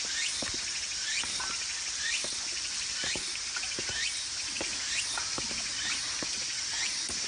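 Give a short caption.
Cicadas drone steadily with a high buzz from the surrounding trees. Footsteps on a stone path and stone steps make short, irregular scuffs and taps over it.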